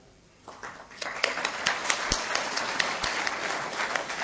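Audience applauding; the clapping starts about a second in after a brief quiet and keeps going.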